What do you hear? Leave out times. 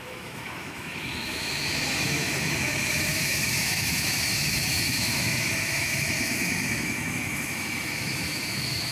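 Heavy monsoon rain falling steadily on leaves and roofs.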